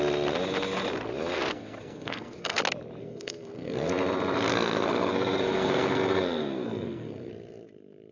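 Pit bike engine running hard, its revs dropping before two sharp impacts as the bike crashes into the dirt about two and a half seconds in. The engine then revs up and holds high for a couple of seconds before falling away to a faint low running sound near the end.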